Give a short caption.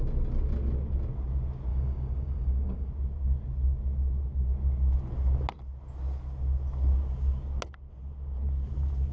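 Strong wind rumbling against a chairlift's closed bubble hood and the microphone, a loud, steady low rumble.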